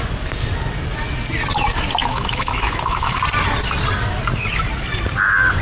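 Liquid fertilizer of fermented orange peel pouring from a glass jar through a metal mesh strainer into another jar. A faint trickle and splash starts about two seconds in. A short bird call comes near the end.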